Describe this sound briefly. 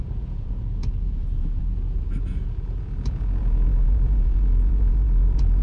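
Car driving on a wet road in heavy rain, heard from inside the cabin: a loud, steady low rumble of engine and tyres, with scattered sharp taps of rain on the windscreen.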